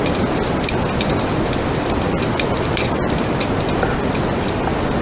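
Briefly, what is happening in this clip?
Underwater ambience heard through a camera housing.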